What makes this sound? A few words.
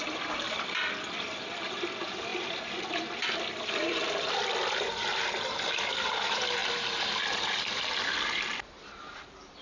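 water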